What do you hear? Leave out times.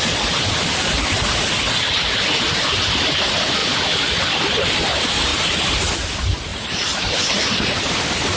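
Steady rushing roar of the Amboli waterfall, water falling and splashing onto rocks.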